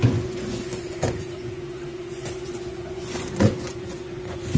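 A few separate knocks and handling sounds of a cardboard appliance box being moved on a tile floor, over a steady faint hum.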